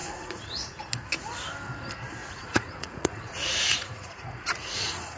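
Green ring-necked parakeet making soft chirps and short breathy, hissy chatter, with a few sharp clicks.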